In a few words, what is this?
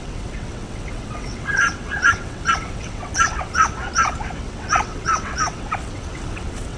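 animal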